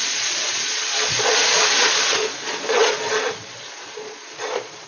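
A little water poured into hot oil and spices in a cooking pot, sizzling loudly in a hiss of steam for about two and a half seconds before dying down.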